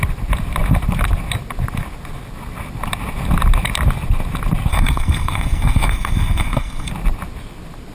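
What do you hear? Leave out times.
A Doberman walking over bare rock, heard from a camera strapped to its back: a dense, irregular run of clicks, scrapes and knocks from its footfalls and the jostling harness.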